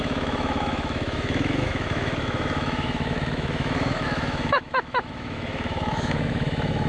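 KTM EXC-F 350 four-stroke single-cylinder dirt bike engine running at low speed on a steep downhill. About four and a half seconds in its sound drops away briefly, with a few short squeaks, then picks up again.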